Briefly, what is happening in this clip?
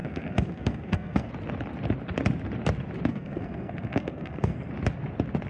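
Aerial fireworks display going off.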